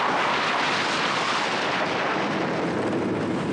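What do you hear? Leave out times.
Steady rush of wind over the microphone mixed with tyre and road noise from an engineless gravity race car rolling fast downhill on asphalt.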